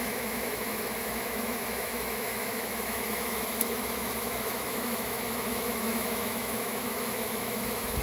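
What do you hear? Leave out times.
A dense cluster of honeybees on the comb buzzing: a steady, even hum.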